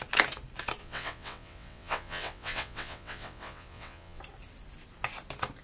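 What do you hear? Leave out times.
A deck of oracle cards being shuffled by hand: a faint, irregular string of soft card clicks.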